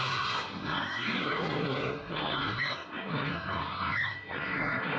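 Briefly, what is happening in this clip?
A pen of pigs grunting and squealing, many animals calling over each other without a break.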